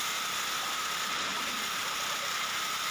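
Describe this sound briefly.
Large belt-driven sawmill band saw running steadily with a constant high whine while its blade saws a log into boards. A lower hum comes and goes several times.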